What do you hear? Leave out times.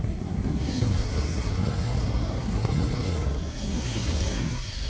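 Loud, steady rush of wind buffeting the microphone together with the zip-line trolley's pulleys running along the steel cable at speed.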